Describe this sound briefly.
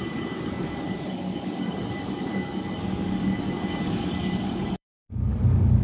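Jet airliner on the airport apron, a steady rushing noise with several high whining tones.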